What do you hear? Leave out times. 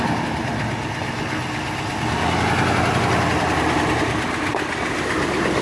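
Square-body GMC Suburban driving slowly up a dirt trail, its engine running low and steady.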